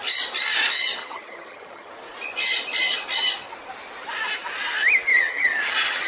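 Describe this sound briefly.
Several wild birds chirping and calling over the steady rush of a small stream running over rocks.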